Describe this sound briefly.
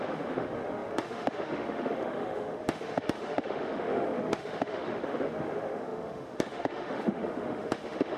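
Many fireworks going off at once: a dense, continuous crackle with frequent sharp bangs.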